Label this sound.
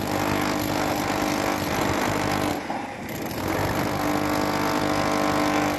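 demolition hammer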